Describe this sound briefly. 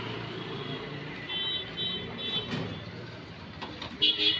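Busy street traffic with a steady rumble of motorcycles and other vehicles and a background babble of voices.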